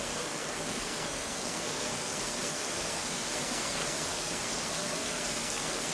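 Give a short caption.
Steady outdoor field ambience, an even hiss with no distinct source.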